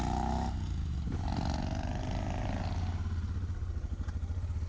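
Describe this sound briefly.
Suzuki DR650's single-cylinder engine running steadily, with a strong low throb.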